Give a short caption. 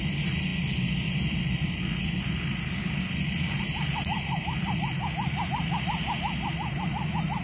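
Distant rumble of the Shaheen-III's solid-fuel rocket motor as the missile climbs away, a deep noisy roar that slowly fades over the span.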